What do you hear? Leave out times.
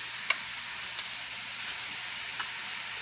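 Steady sizzle of peppers and onions frying in bacon grease in a pot on high heat. Three light knocks on the countertop as sliced kielbasa is scooped up by hand.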